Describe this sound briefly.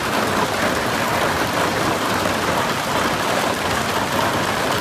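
Heavy hail pelting down in a dense, steady clatter on a pickup truck, plastic wheelie bins and the ground.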